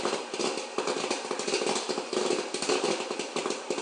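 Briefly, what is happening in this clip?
Hot-air popcorn popper running, its fan blowing steadily while kernels pop rapidly.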